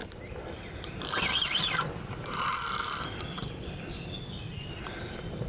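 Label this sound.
fishing reel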